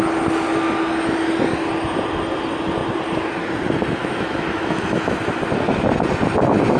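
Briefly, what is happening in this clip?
Embraer E195 jet during pushback.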